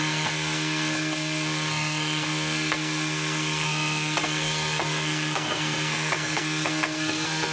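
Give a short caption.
Yamaha R1 inline-four motorcycle engine running loud and unmuffled at a steady speed while being run to destruction.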